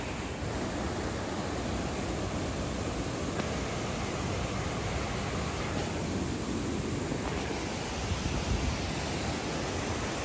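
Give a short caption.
Waterfall rushing steadily: a dense, even wash of falling water.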